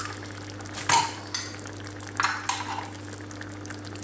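Tomato sauce with shrimp simmering and sizzling in a small clay tagine, with fine crackling under a low steady hum. A sharp tap about a second in and a short crackly rasp near the middle as an egg is cracked open over the dish.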